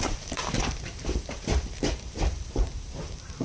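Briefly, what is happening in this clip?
Food sizzling in an aluminium tray over a charcoal shichirin grill.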